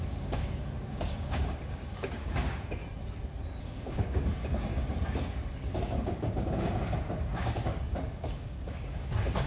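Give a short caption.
Passenger coaches of an arriving train rolling past, wheels clicking over rail joints again and again over a steady rumble.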